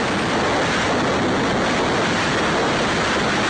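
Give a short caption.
Steady rush of wind over the microphone of a camera mounted on a Ducati Scrambler motorcycle riding at highway speed, blended with road noise; no clear engine note stands out.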